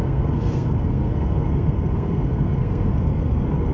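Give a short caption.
Steady cabin noise of a Boeing 737-800 in flight, heard from a window seat beside the wing: the CFM56 jet engines and rushing air, with a faint steady hum running through it.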